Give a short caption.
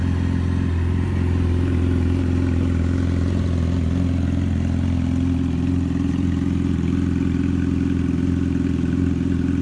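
2017 Yamaha R6's 600 cc inline-four through a three-quarter SC Project exhaust, revved hard while standing.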